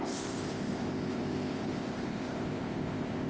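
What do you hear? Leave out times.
Keihan 2400 series electric train standing at the platform, its onboard equipment giving a steady low hum.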